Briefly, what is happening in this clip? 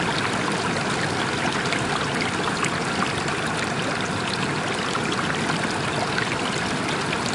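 Running water rushing steadily and evenly, a continuous water noise with no breaks or changes.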